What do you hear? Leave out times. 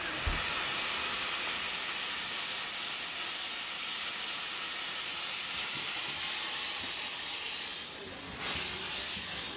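Small Decauville 0-4-0T steam locomotive blowing steam from its cylinder drain cocks in a steady loud hiss as it moves off slowly.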